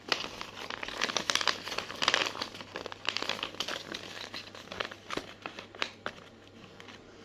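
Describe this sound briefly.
Handmade paper blind bag crinkling and rustling as it is handled, in irregular bursts, over a steady low hum.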